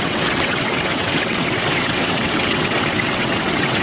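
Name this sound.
stream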